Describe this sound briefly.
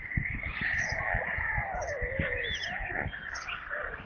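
Birds calling.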